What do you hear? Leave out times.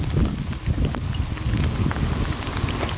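Heavy wind buffeting on the microphone of a camera carried on a moving motorbike.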